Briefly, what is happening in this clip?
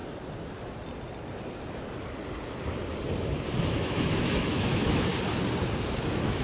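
Sea surf washing in and breaking against the boulders of a rock breakwater.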